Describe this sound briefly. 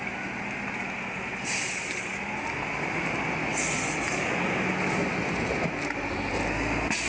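Heavy multi-axle dump truck's diesel engine running as the loaded truck drives slowly over a muddy dirt road.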